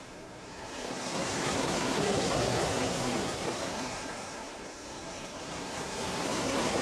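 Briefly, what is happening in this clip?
Ocean surf.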